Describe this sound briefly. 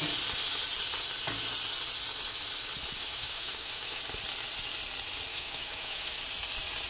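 Steaks searing in oil in a hot cast-iron skillet: sizzling.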